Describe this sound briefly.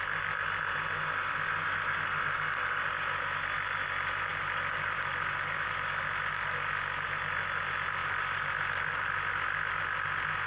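Microlight trike's two-stroke Rotax engine idling steadily on the ground, heard close up.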